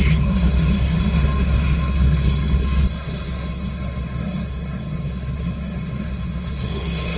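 Low, steady engine and drivetrain rumble of a Jeep heard from inside its cabin while it drives over sand. The rumble drops sharply in level about three seconds in and stays lower after that.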